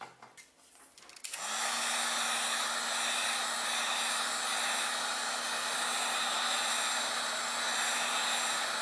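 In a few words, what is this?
heat gun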